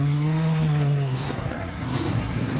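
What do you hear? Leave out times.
Pickup truck engines revving in a demolition derby.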